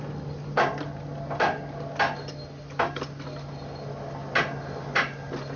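Sharp metallic clanks and knocks, about seven at uneven intervals, from hands working in the cab and tender of a 7.5-inch gauge live steam locomotive as it is being fired up, over a steady low hum.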